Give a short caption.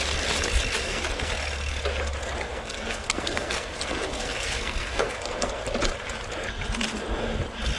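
Mountain bike ridden along dirt singletrack: tyre noise on the trail with frequent clicks and rattles from the bike.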